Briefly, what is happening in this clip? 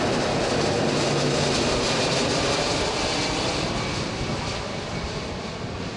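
Boeing 767-300 twin-jet airliner on final approach flying low overhead.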